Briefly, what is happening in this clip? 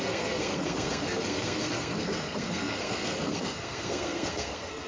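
JR West 221 series electric train passing close by, its wheels clicking quickly and unevenly over the rail joints.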